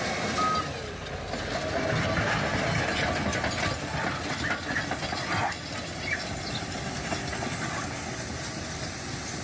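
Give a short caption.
Cat D5 bulldozer's diesel engine running and its tracks clattering as it moves on loose gravel.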